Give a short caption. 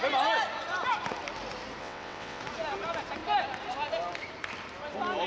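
Men's voices shouting and calling out across the court during play, with a few sharp knocks of a football being kicked on the hard surface.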